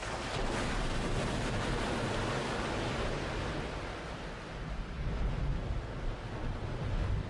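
Ocean surf: a sudden loud rush of breaking water that peaks about a second in and fades slowly over several seconds, over a steady low wind rumble.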